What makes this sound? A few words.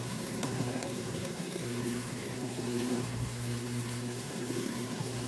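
litter box motor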